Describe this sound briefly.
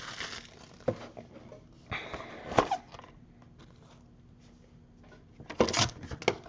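Plastic wrap crinkling and tearing.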